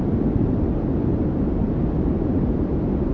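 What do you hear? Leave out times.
Steady, deep rushing noise with no rhythm or breaks, an added calming background sound.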